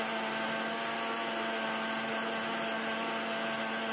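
Small personal blender running steadily at one constant pitch, its single-serve cup held down on the motor base as it purées avocados.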